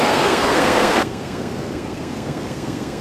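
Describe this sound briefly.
Ellis River rushing over rocks: a loud, steady rush of white water.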